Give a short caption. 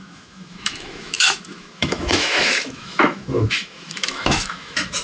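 Aluminium kettles, lids and a spoon handled at a gas stove while tea is made: scattered clanks, knocks and clinks.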